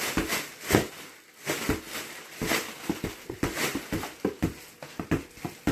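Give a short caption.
Hands slapping and bouncing a large inflatable ball again and again: an irregular run of short smacks and thumps, a dozen or more, some close together.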